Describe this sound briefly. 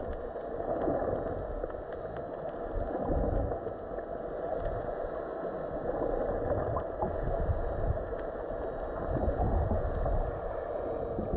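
Muffled underwater noise picked up by a GoPro held below the surface: a dull, steady wash with irregular low rumbles and swells as water moves over the camera.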